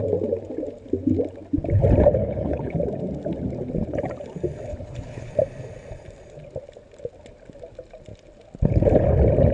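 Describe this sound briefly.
Scuba diver breathing through a regulator, heard underwater.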